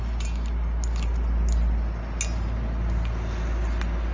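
Chopsticks clicking and tapping irregularly against a stainless steel bowl while tossing coated cut long beans, with the beans rustling, over a steady low rumble.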